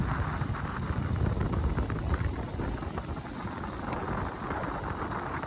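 Wind buffeting the microphone over a steady rumble of road and traffic noise, recorded from a moving vehicle.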